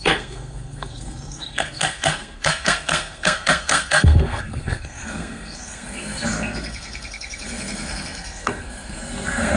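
Metal tool striking the rusty ceiling-fan shaft: a quick run of about a dozen sharp metallic taps, about four a second, ending in a dull thump, followed by faint scraping and one more sharp click near the end.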